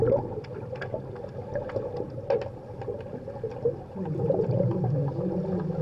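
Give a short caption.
Underwater sound of an underwater hockey game in a tiled pool, heard through the water.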